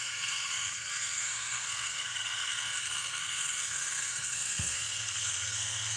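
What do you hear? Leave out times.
Small belt-driven STO lathe, fitted with a floating-gear spindle, running on its YUGOS electric motor: a steady whine with many high tones.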